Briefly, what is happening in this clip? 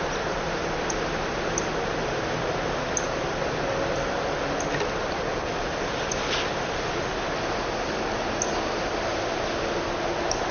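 Steady outdoor background noise with a faint low hum, broken by scattered single high, short chip notes from small birds, about a dozen in all.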